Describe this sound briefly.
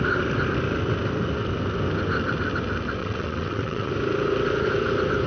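Yamaha NMAX 155 scooter's single-cylinder engine running while riding, over a steady rushing road noise.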